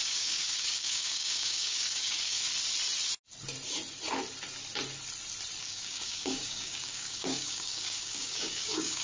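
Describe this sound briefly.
Rohu fish steaks sizzling steadily as they fry in hot oil in an aluminium kadai.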